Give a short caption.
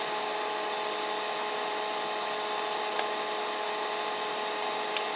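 Steady electrical whine of several fixed tones over a hiss.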